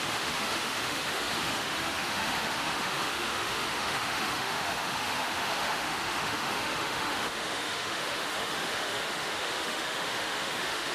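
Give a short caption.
Steady rushing roar of a nearby waterfall, loud and unbroken.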